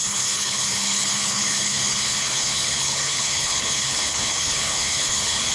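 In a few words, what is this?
circular saw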